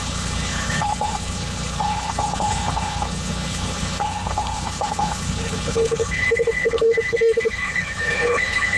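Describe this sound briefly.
Morse code (CW) signals from an amateur radio receiver: several stations keying beeps at different pitches at once, in dots and dashes of varying length, over a steady low hum.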